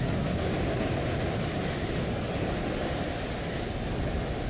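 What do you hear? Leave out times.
Heavy storm surf breaking and washing around rocks, a continuous rushing roar that swells as each wave comes in, with strong wind buffeting the microphone.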